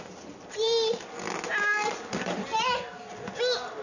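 A toddler's high-pitched vocalizing: four short babbled calls about a second apart, each bending up and down in pitch.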